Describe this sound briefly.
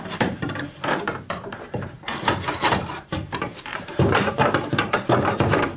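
Electrician's fish stick scraping and rubbing against framing inside a wall bulkhead as it is pushed and worked around, probing for a path. It is meeting an obstruction, a dead end.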